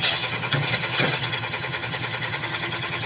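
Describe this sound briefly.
A steady low hum, like a running motor, with a few scattered light clicks.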